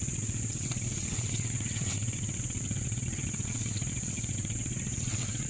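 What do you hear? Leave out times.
A steady insect chorus, a constant high-pitched buzz, over an even low hum.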